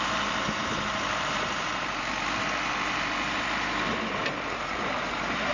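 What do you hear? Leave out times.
Diesel engine of a 1995 Case 580 Super L backhoe (Case 4T-390) running steadily as the machine drives about.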